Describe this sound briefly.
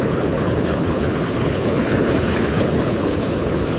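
Ocean surf breaking and washing up the beach, mixed with wind buffeting the microphone in a steady low roar.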